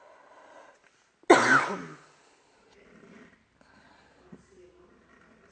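A woman's single sharp cough about a second in. Around it there is only faint scratching of a pen drawing on a paper plate.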